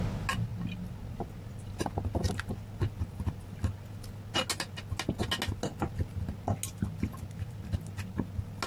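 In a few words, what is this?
fork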